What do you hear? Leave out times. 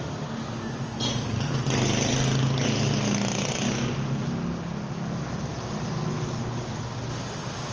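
Street traffic.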